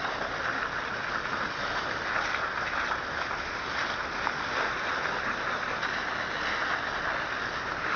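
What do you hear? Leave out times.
Fire hose quick-attack line spraying water onto burning branches: a steady hiss of spray with scattered small crackles.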